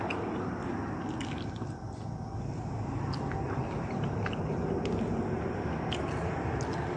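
Restaurant dining-room background noise: a steady low rumble with scattered faint clicks and taps.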